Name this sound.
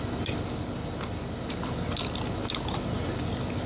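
spoon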